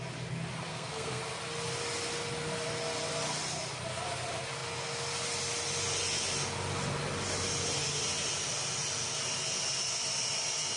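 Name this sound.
machine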